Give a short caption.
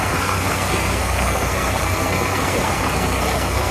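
Bus terminal ambience: a steady low rumble from large bus engines.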